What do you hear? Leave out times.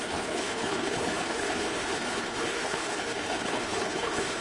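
Siphon-nozzle oil burner firing, a steady rush of burning oil spray and air.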